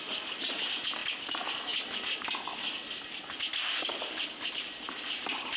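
Tennis rally on a clay court: a series of sharp pops of racket strings striking the ball, with smaller clicks and scuffs between, over a steady hiss.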